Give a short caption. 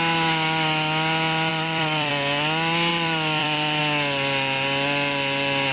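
Husqvarna 572 XP chainsaw running at full throttle through a round of dried red oak, its pitch wavering as the chain loads and unloads in the cut.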